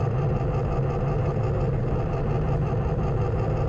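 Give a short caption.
Onewheel electric board riding along a paved street: its hub motor gives a steady whine over a low rolling rumble.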